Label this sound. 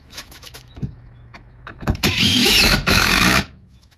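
impact driver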